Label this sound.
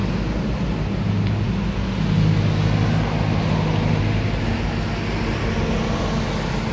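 engine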